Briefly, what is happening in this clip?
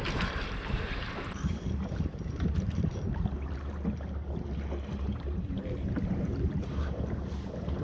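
Wind buffeting the microphone in a steady low rumble, with water moving around a fishing kayak on the open sea.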